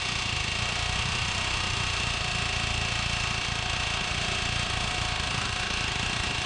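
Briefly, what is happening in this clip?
Chicago Pneumatic CP717 air hammer running continuously, its sharp chisel bit hammering rapidly against a steel rivet head on a truck frame rail to cut the rivet off. The rapid blows go on steadily with a constant high-pitched ring over them.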